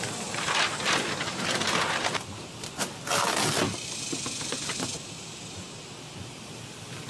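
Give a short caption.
Paper release liner of self-adhesive foam decking rustling and crackling as it is peeled off and handled, in a few short bursts.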